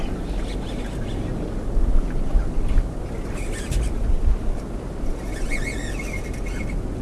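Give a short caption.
Wind on the microphone and water around a small open boat, with a few sharp clicks from the spinning rod and reel as a hooked fish is played.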